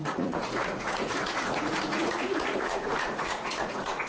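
Audience applauding: a dense patter of many hand claps.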